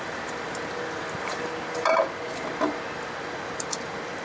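A spatula knocking against the wok and serving bowl while cooked food is scraped out: one sharp knock about two seconds in, a lighter one just after, and two faint ticks near the end, over a faint steady hum.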